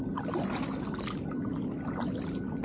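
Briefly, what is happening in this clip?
Kayak paddling: a double-bladed paddle dipping and splashing into calm water stroke after stroke, with water dripping off the blades, over a steady low hum.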